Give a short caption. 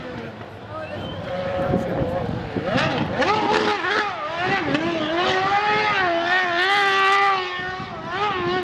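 Lotus Renault R31 Formula One car's 2.4-litre V8 doing donuts, its engine pitch wavering rapidly up and down as the throttle is worked.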